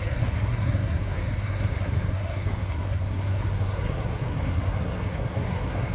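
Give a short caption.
Vintage truck's diesel engine running, a steady deep rumble.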